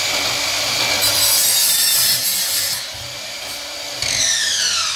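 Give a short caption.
Einhell TE-MS 18/210 Li cordless 18 V miter saw.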